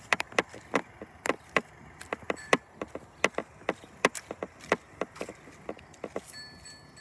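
A fast, irregular run of sharp clicks and knocks, about three or four a second, with a brief high steady tone near the end.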